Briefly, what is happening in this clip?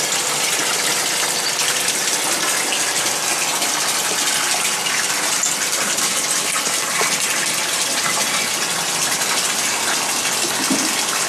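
Water pouring steadily from a pipe into a concrete fish pond, a continuous splashing gush with a few faint clicks.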